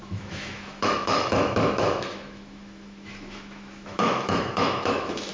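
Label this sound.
mallet and chisel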